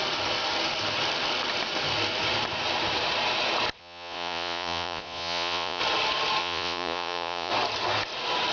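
Water from a bathroom tap running steadily into a sink, a continuous hiss. It cuts out about three and a half seconds in and swells back over the following second or so.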